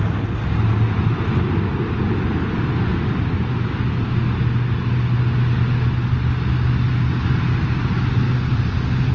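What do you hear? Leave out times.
Airbus A400M's four turboprop engines with eight-bladed propellers running at takeoff power through the takeoff roll and climb-out: a loud, steady drone with a low propeller hum.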